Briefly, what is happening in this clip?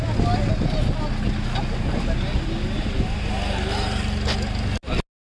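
Engine of an old open jeep-type vehicle running with a steady low rumble.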